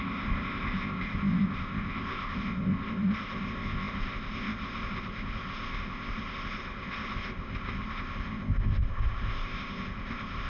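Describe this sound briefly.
Steady wind and road noise at a hood-mounted GoPro on a moving vehicle.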